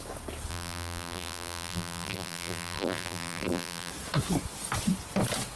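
Footsteps on hard garden paving and wooden decking: irregular steps that start about one and a half seconds in and grow louder toward the end.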